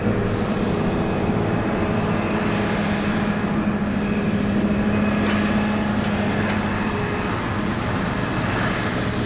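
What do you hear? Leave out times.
Large farm machine's diesel engine running steadily: a constant hum under a dense rushing noise.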